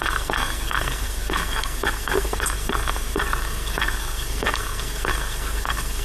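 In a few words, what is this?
sand bath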